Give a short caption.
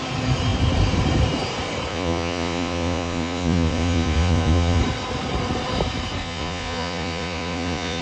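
Freight train wagons rolling past, wheels squealing in several steady tones over a continuous rumble, with a few heavy knocks along the way.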